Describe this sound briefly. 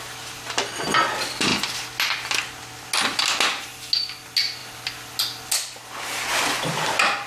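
Hand wrench and other tools clinking and knocking on the steel of a car's underside while the rack-and-pinion mounting bolts are worked loose: irregular sharp clicks and taps, over a faint steady hum.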